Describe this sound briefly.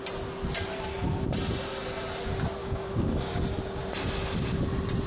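CNC automatic tool changer running on its AC drive.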